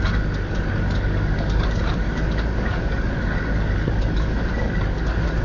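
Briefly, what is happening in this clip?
Land Rover Defender 90's Td5 five-cylinder turbodiesel running steadily at low revs as the vehicle crawls over a rocky track, with a steady high whine on top and scattered clicks and knocks from stones and the body.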